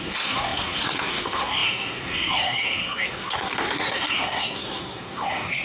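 Forest bird calls: a short whistled note that dips and rises, repeated about once a second, with short buzzy notes higher up and a few faint ticks.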